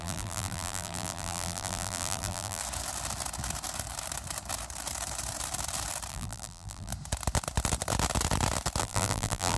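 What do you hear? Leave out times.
A UFO ground fountain firework spraying steadily with a rushing hiss.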